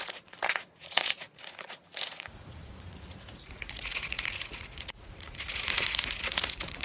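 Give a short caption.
Slime being poked, pressed and squeezed by hand: a run of sharp sticky pops and clicks, with longer crackling, tearing stretches as the slime is kneaded and pulled apart.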